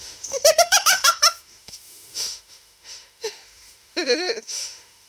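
A person laughing in a quick, loud burst of giggles about a second in, then scattered rustling and a short wavering cry near the end.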